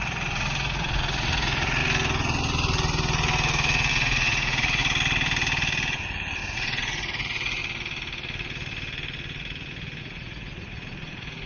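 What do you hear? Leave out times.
Highway traffic.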